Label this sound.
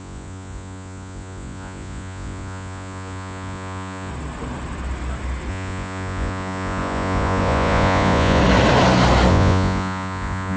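vehicle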